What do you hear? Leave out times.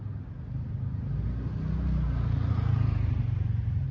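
Motor scooter riding up the street and passing close by.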